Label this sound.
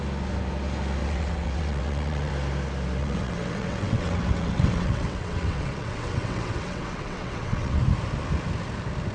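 diesel engine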